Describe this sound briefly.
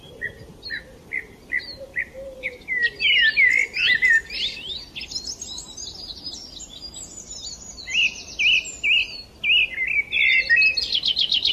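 Birds chirping and singing: quick trills and short whistled phrases coming and going.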